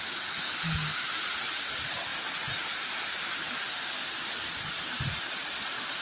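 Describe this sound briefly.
Steady rush of a waterfall pouring onto rocks and into its plunge pool.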